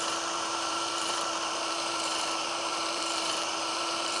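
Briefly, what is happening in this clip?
Electric power scraper running with a steady hum as its reciprocating blade scrapes a crosshatch pattern into a flat metal plate.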